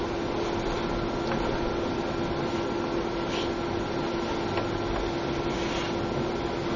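Cheap roller laminator switched on and warming up, giving a steady hum with a constant tone over an even hiss.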